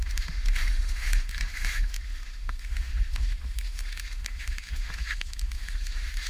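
Skis scraping and swishing over snow in repeated turns, with scattered clicks and knocks, over a steady low rumble of wind on the GoPro's microphone.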